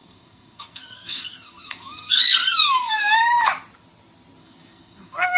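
Parrot screeching and chattering into a cardboard tube: harsh squawks with sweeping, falling whistled glides from about half a second in until about three and a half seconds in. A short pitched call follows near the end.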